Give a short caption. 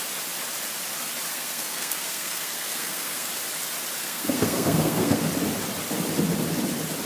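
Heavy rain pouring steadily.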